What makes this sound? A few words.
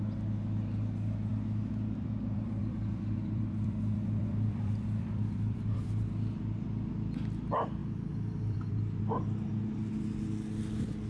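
dog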